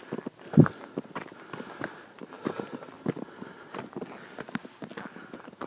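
Footsteps crunching and scuffing along a dirt woodland trail strewn with dry leaves, an irregular run of steps, with one louder thump about half a second in.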